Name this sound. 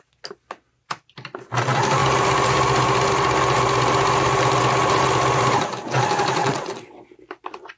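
sewing machine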